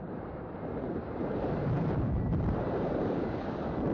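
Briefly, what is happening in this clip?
Airflow buffeting the microphone of a paraglider's harness-mounted action camera in flight: a loud, continuous rushing rumble that swells and eases in gusts.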